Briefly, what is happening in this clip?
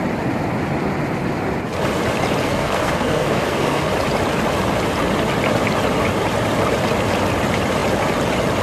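Muddy rain runoff rushing over rocks in a shallow stream, a steady rushing of water.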